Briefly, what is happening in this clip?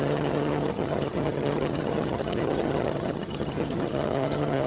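Rally car engine heard from inside the cabin, driven hard on a snowy gravel stage: the revs climb and drop back at each gear change several times, over steady tyre and road noise.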